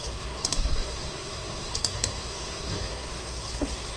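A few faint, sharp computer clicks, some in quick pairs, as a mouse and keyboard are worked.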